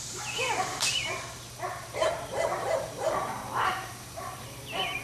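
A dog barking about six times, in short separate barks, during bite-sleeve work. A single sharp smack about half a second in is the loudest sound.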